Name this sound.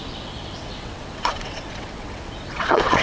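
fish splash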